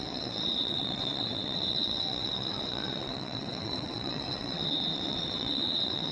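Night insects, crickets, trilling steadily at two high pitches that swell and fade slightly, over a faint low background rumble.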